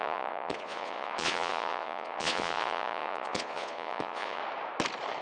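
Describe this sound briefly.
M17 9 mm pistols firing a long, irregular string of shots. Some shots come close together, with echo filling the gaps, and the firing starts abruptly.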